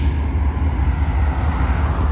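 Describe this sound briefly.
Union Pacific diesel locomotives passing close by: a steady, deep engine rumble.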